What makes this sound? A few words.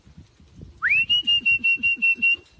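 whistle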